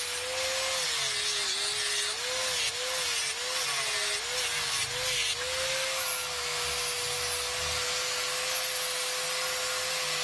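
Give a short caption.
Electric angle grinder with a flap disc sanding down a wooden knife handle. A steady high motor whine drops in pitch each time the disc is pressed into the wood, over the gritty hiss of abrasive on wood.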